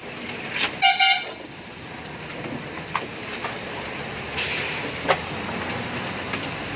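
A vehicle horn gives a short toot about a second in, over the steady running noise of a vehicle ride on a hill road.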